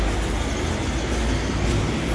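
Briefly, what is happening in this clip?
City street traffic: cars and buses passing on the avenue, a steady low engine rumble that swells as vehicles go by.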